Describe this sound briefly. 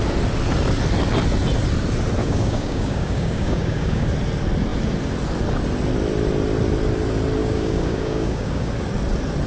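Motorcycle riding along.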